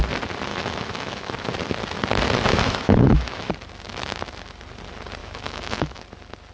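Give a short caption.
Scratchy old-film soundtrack crackle.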